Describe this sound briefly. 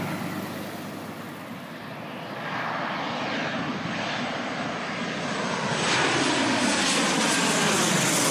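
Twin-engine jet airliner on final approach flying low overhead. Its engine noise grows from a distant rumble to a loud rush as it passes above, with a sweeping, phasing whoosh at its loudest.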